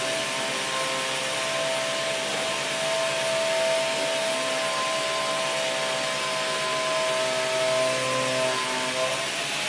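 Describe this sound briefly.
Machinery running steadily: a loud whirring hiss with several steady whining tones that waver slightly in pitch.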